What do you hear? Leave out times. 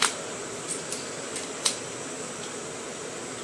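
Plastic parts of a Transformers action figure clicking and knocking as they are rotated and pressed onto their pegs during transformation: a handful of short sharp clicks.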